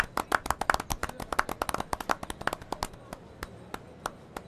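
Several people clapping hands, thick and overlapping at first, thinning to scattered single claps after about three seconds.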